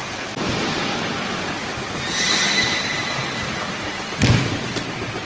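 Automatic jerry-can filling, capping and labeling line running, with a brief high squeal about two and a half seconds in and one sharp, loud clunk about four and a half seconds in.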